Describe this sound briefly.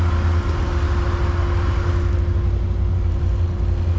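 Quad bike engine running steadily under way, its low drone swelling and easing with the throttle.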